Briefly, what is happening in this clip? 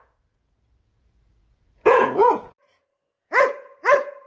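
A dog barking over and over: single sharp barks and quick runs of two to four, with short pauses between.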